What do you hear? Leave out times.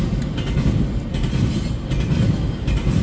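Double-stack intermodal well cars of a freight train rolling past a grade crossing: a steady, loud low rumble of steel wheels on rail with faint irregular clicks.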